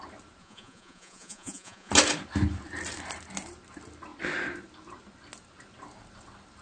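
Bead necklace clicking and rattling as a baby handles it, scattered small clicks with a louder knock and dull thud about two seconds in.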